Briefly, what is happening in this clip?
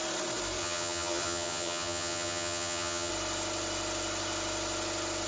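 Land Rover diesel engine running just after catching on its first start in at least four years, fed from a temporary tub of diesel.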